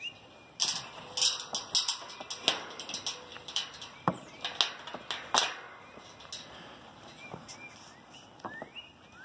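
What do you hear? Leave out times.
Clatter, knocks and rustling as sheep are let out of a metal-panel pen and move off.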